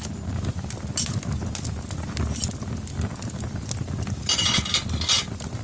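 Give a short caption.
Ambience mix of a crackling fire, a steady low rumble with scattered pops, and occasional clinks of crockery and cutlery.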